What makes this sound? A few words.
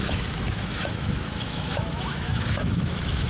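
cleaver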